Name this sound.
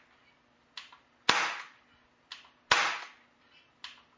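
air pistol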